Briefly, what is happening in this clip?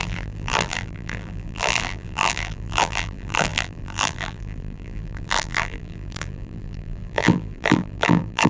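Chef's knife chopping fresh dill on a wooden cutting board.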